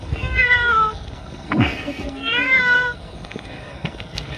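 Tortoiseshell cat on a leash meowing twice, each meow drawn out for under a second and sagging slightly in pitch, with a short sharp sound between them.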